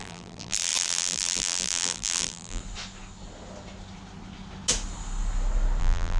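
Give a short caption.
Compressed-air paint spray gun hissing as base coat goes onto a car panel.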